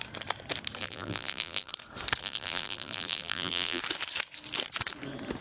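Foil wrapper of a Pokémon trading card booster pack crinkling and crackling as it is handled and pulled at by hand to tear it open, a dense, irregular run of crackles.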